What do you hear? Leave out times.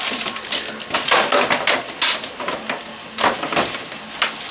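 Paper crinkling and rustling.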